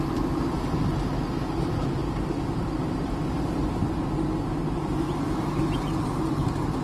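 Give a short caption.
Steady running noise of a road vehicle cruising along a paved road: a continuous engine hum mixed with tyre and wind noise, holding an even level throughout.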